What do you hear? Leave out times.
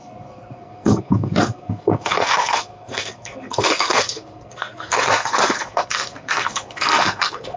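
Foil trading-card pack wrappers crinkling and tearing as packs are handled and ripped open by hand, in many irregular rustling bursts.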